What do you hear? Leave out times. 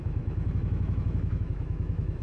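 Indian Scout Bobber's V-twin engine running, heard from the bike itself; its low rumble swells and eases with the throttle.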